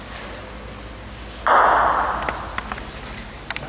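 Bocce balls striking each other: one sharp, ringing clack about one and a half seconds in that fades over about a second, followed by a few light clicks.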